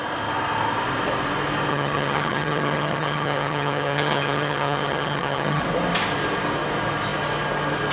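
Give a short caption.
Surface grinder running with a steady motor and wheel hum.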